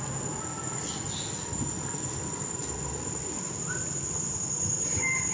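Insects droning steadily on one high pitch in the surrounding forest, with a few faint short calls near the end.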